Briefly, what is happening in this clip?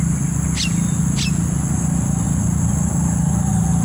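Open-field ambience: a steady high-pitched insect drone with scattered short bird chirps throughout, over a low steady rumble.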